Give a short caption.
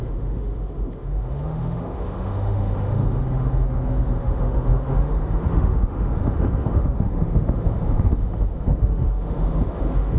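Jeep Wrangler's engine running under load while driving over sand dunes, its pitch rising and falling several times as the throttle is opened and eased. Wind noise on the hood-mounted microphone runs throughout.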